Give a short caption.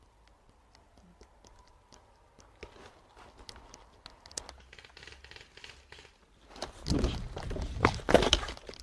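Footsteps crunching on a gritty path, with clothing and gear rustling against the camera and many small scattered clicks.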